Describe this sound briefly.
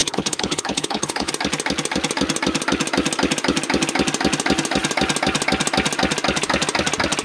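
Lister CS stationary diesel engine running steadily with no load, a regular, rapid clatter.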